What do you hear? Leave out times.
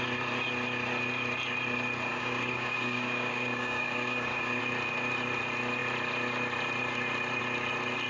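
Mini milling machine running.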